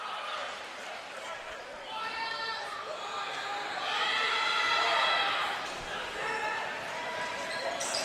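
A basketball gymnasium: a basketball bouncing on the hardwood court over crowd voices and calls from the stands, with a few sharp bounces near the end.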